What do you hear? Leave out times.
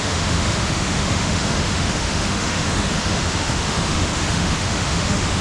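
Steady rush of water from a mountain stream and falls, with no distinct events.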